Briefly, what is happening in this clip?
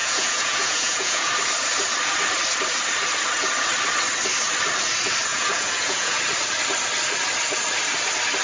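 High-speed flip-top cap assembly machine running: a fast, even clatter of parts over a steady hiss.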